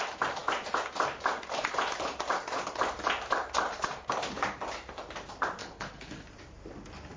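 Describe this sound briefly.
Audience applauding with many hands clapping.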